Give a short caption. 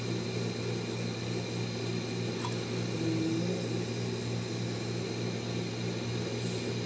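Steady low mechanical hum with a few fixed tones, unchanging throughout, from a running machine such as a fan or appliance.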